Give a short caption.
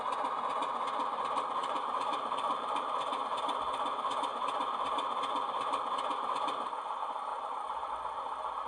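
A DCC sound decoder plays a BR Class 24 diesel engine through the model locomotive's small speaker as the model runs along slowly and comes to a stand.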